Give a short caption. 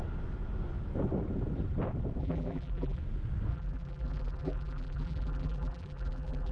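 Wind rumbling on the microphone of a camera riding on a moving bicycle, with road and traffic rumble beneath and scattered short knocks through it.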